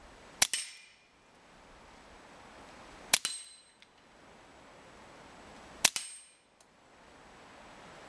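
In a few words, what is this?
steel gong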